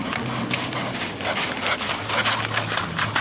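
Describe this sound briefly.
Horse trotting on sand arena footing: hoofbeats, heard as a scatter of sharp clicks and soft thuds.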